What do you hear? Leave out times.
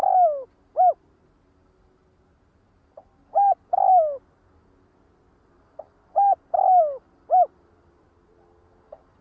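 Spotted dove cooing.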